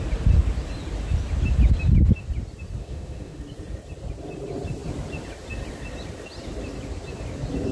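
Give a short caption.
Outdoor ambience: wind buffeting the microphone as an uneven low rumble, with faint high chirping in the background.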